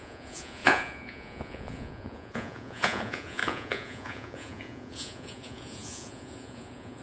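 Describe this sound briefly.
Flat mop and its handle clacking and knocking against a tiled floor and metal table legs: about a dozen irregular knocks, a few ringing briefly like struck metal, over a steady low hum.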